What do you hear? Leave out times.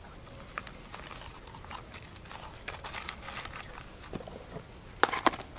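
Spoons clinking against camp mugs and metal cookware, mixed with the rustle and crinkle of food packaging, in small scattered clicks and scrapes.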